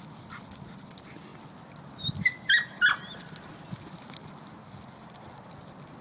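German shorthaired pointer giving a few short, high yips in quick succession about two to three seconds in, during rough play, with faint rustling of the dogs on the grass.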